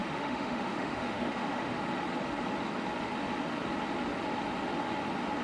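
Electric quartz tower space heater running, with its fan giving a steady whirring hum: an even noise with a few faint steady tones.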